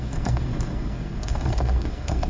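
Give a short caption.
Typing on a computer keyboard.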